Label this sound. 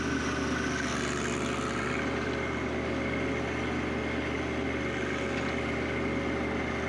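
tractor engine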